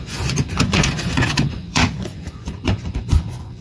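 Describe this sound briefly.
Plastic trim parts of a car's charging-socket housing being handled and fitted back into place: scattered light clicks and rattles.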